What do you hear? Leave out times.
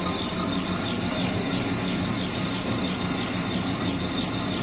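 Snack extruder running steadily, its electric motor and drive giving a constant hum with a high thin whine and a fast, even ticking.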